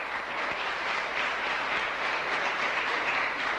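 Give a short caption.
Audience applauding.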